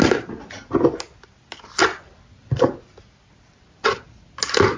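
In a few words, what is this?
ammunition box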